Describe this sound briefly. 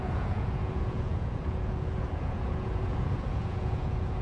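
Inside a DAF truck's cab: a steady drone of diesel engine and road noise with a steady hum while cruising.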